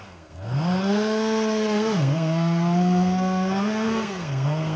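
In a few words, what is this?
chainsaw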